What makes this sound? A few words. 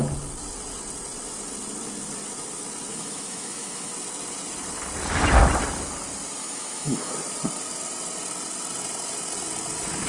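drill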